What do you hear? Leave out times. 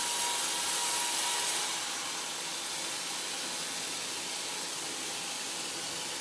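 Band sawmill blade cutting lengthwise through a large, knobbly log.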